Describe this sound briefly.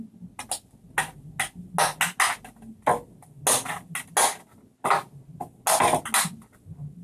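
Scissors cutting a clear polycarbonate RC car body shell.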